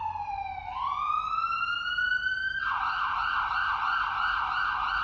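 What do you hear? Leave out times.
Ambulance siren sounding a slow wail.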